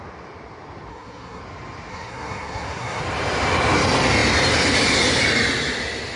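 Passenger multiple-unit train passing by. Its noise swells to a peak about three and a half to four and a half seconds in, then fades, and cuts off abruptly near the end.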